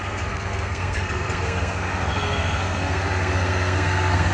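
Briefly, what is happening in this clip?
Diesel engine of a large farm tractor running steadily as it drives past.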